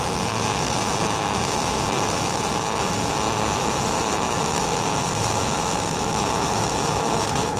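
MIG welding arc from an ESAB Rebel 235 running 0.035 wire with C25 shielding gas at 18.5 volts and 220 wire feed speed, a steady even sizzle at settings the welder judges just right for a soft bead. The arc cuts off just before the end.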